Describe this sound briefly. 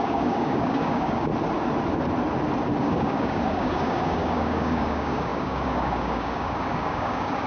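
Restored early-1900s electric museum tram running along street rails: a steady rumble and rattle of the car and its wheels on the track.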